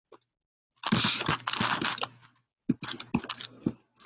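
Typing on a computer keyboard: a run of quick key clicks through the second half. Before it, about half a second in, comes a loud rustle lasting about a second.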